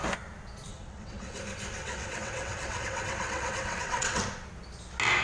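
Hacksaw blade sawing through a plastic toothbrush handle, a steady rasp of fast short strokes. About four and a half seconds in come two short, louder scraping noises.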